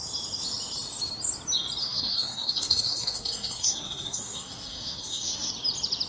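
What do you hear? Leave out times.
Several songbirds singing at once, a dense woodland chorus of high-pitched rapid trills and repeated phrases.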